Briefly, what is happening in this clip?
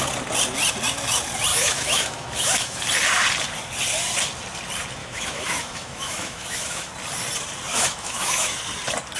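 Radio-controlled monster trucks' electric motors and drivetrains whining in irregular throttle bursts as they churn through mud and water, with a few strong bursts and long stretches of lower running in between.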